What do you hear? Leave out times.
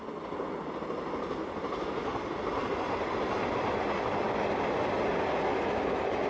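JR Series 381 electric train running past on the rails.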